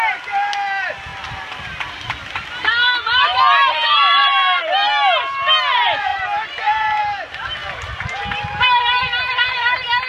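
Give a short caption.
Spectators yelling and screaming in high, drawn-out cheers, several voices overlapping.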